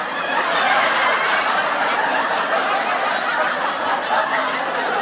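Audience laughter: a crowd laughing steadily after a joke's punchline.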